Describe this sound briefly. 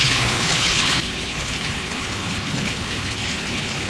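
N scale model trains running on sectional track: a steady rolling rattle of small wheels on the rails that swells as a train nears, with the level changing abruptly several times.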